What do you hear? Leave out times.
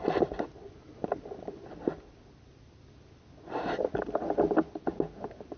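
Handling noise from a marker-mounted camera: scraping and rustling against clothing and gear as the paintball marker is carried, coming in bursts with quieter gaps.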